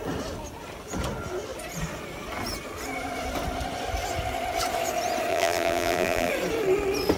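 RC rock crawler's electric motor and geared drivetrain whining steadily as it crawls under load, with a few light knocks of the tires on wood at first. Near the end the whine drops to a lower pitch as the motor slows.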